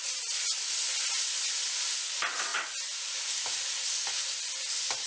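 Green chili, ginger and garlic paste sizzling steadily in hot ghee as it is stirred into fried onions with a silicone spatula, with a few short clicks of the spatula against the pan.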